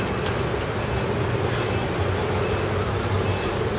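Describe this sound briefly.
Steady low rumble of road traffic, with no clear breaks or single events.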